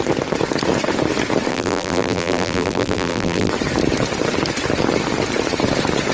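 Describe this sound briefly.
Heavy rain falling steadily.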